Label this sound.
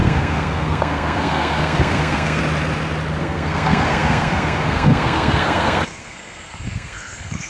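surf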